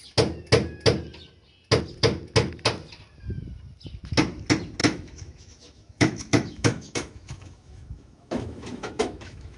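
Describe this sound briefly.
Hammer blows on sheet metal, struck in quick runs of several sharp hits with short pauses between them, like panel-beating work.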